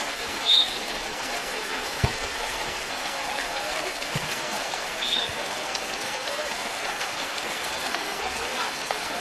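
Heavy rain falling steadily on an open concrete court, with two short blasts of a referee's whistle, the louder about half a second in and a fainter one near the middle, and a couple of dull thumps.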